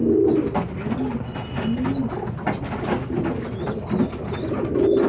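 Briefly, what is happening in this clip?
Domestic pigeons cooing again and again, with many short, high, wavy chirps over the top.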